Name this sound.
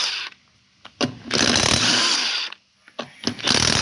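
impact wrench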